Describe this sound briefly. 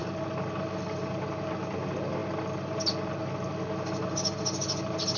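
Myford Super 7 lathe: a few scattered clicks and knocks as the tooling is set.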